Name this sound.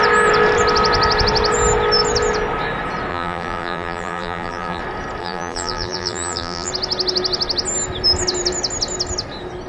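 songbird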